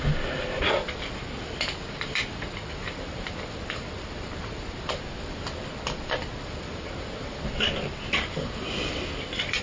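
Scattered light clicks and taps from handling a small USB wireless adapter's circuit board and fitting it back into its plastic case, the loudest a little over half a second in.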